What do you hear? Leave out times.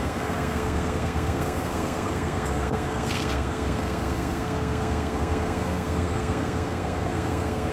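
A steady low background hum runs throughout.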